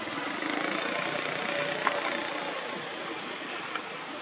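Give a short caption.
Steady outdoor background noise with a few faint ticks.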